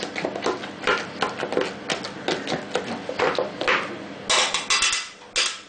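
Metal potato masher mashing boiled potatoes in a stainless steel saucepan: irregular knocks of the masher against the pan, several a second, with a few louder knocks near the end.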